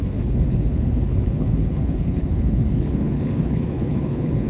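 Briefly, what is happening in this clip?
Inside a taxiing jet airliner's cabin.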